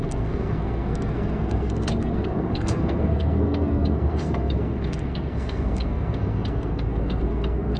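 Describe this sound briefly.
Lorry cab interior noise while driving on a wet, slushy motorway: a steady low engine rumble with road and tyre noise.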